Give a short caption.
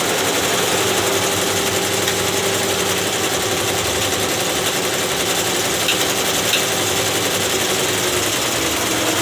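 Multi-head commercial embroidery machines stitching: a steady rapid needle clatter with a hum that dips in pitch now and then.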